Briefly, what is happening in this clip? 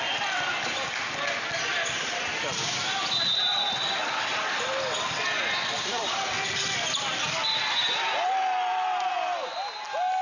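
Indoor volleyball rally in a large, echoing sports hall: the ball being struck, with players calling out and the chatter of spectators and neighbouring courts.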